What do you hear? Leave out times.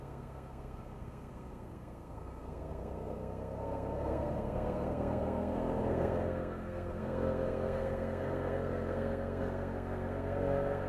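Small engine of a motorized bicycle running under way, its pitch rising and falling as it speeds up and eases off.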